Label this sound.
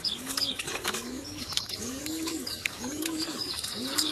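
dove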